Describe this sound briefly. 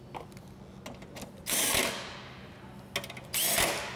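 A cordless drill/driver run in two short bursts, driving screws to fasten a plastic fan shroud onto an aluminum radiator, after a few light knocks of the shroud being set in place.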